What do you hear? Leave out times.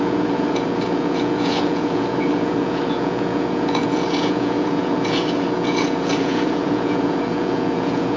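A silicone spatula stirring frozen blackberries and sugar in a glass bowl, with irregular scrapes and small clicks of the fruit against the glass, over a steady hum.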